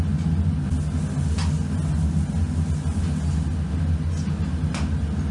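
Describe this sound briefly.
Steady low drone of running machinery, even in level throughout, with a few short, sharp clicks and knocks from metal moulding flasks and tools being handled.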